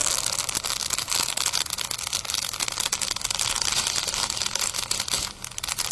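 Coffee beans in second crack, crackling in quick, dense snaps inside a hot-air popcorn popper. The popper's fan is off after its overheat safety cutoff tripped, so the beans crackle without the blower noise; this is the final stage of a dark roast.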